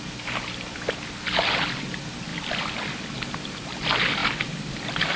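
Shallow water splashing underfoot as someone wades, in short faint splashes about once a second.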